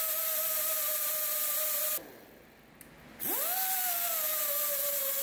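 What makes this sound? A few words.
welder, angle grinder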